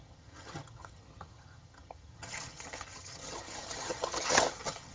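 Plastic bubble wrap crinkling and crackling as it is handled and pulled open by hand. It starts about halfway through, after a couple of light clicks.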